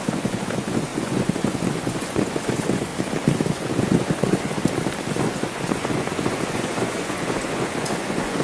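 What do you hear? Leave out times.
Steady heavy rain: a dense, even patter of drops falling on an umbrella held overhead and on the wet road, without a break.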